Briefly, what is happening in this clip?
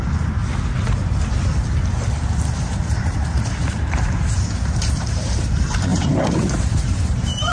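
XL American Bully dogs and puppies play-wrestling.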